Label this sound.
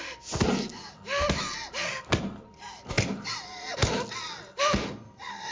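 thuds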